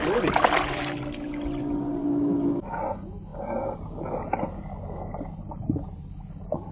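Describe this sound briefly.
Spinning reel whirring with a steady pitched hum while a hooked smallmouth bass is being fought.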